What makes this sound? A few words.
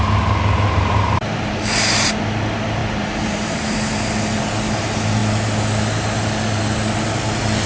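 airbrush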